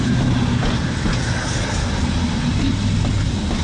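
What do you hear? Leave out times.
English Electric Class 37 diesel locomotive running past with its train.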